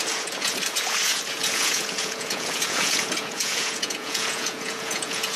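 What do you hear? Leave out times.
Boat motor running steadily at trolling speed, with wind gusting on the microphone and choppy water against the hull.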